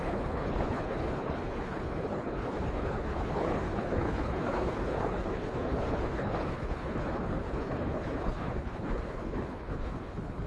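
Wind blasting across the microphone of a camera mounted on a fast-moving electric bike, a loud, steady rush mixed with road noise. It dies down near the end.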